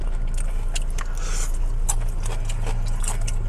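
A person chewing and eating food, with many small irregular clicks and smacks from mouth and hands, over a steady low hum.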